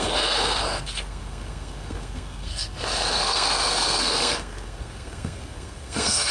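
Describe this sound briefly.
A latex balloon being blown up by mouth.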